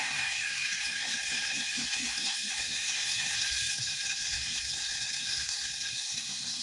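Cowboy 797 industrial leather sewing machine, driven by a servo motor set to 1000 RPM, running steadily at its normal sewing speed with the treadle held down and no material under the foot.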